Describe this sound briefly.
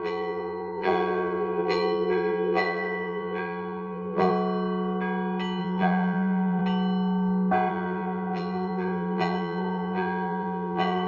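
Orthodox church bells rung by ropes and a foot pedal in a steady rhythm. A deep pedal bell keeps a low hum under louder accents on the downbeats, and smaller bells are struck between, with a few quick eighth-note pairs.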